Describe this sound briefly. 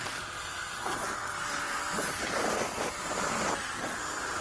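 Robot vacuum cleaner running across a wooden floor: a steady whir from its fan and spinning side brush, with scattered small clicks.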